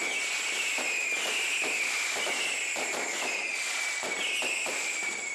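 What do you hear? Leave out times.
A continuous fireworks barrage: a dense stream of bangs and crackles.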